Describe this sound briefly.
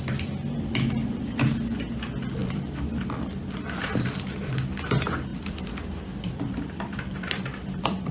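Scattered light clicks and taps as a speaker crossover circuit board is handled and turned in a metal helping-hands clamp.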